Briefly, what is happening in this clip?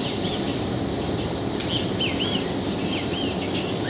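Tropical rainforest chorus: a steady, high-pitched insect drone runs under many short bird chirps and calls scattered throughout, with a couple of sharp clicks.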